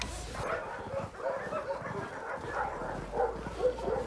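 Dogs barking and yelping in short calls, repeated quickly from about a second in.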